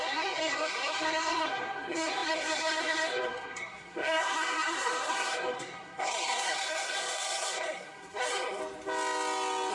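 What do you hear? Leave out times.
Diesel freight locomotive's multi-chime air horn sounded for a grade crossing, in a long run of long blasts with short breaks.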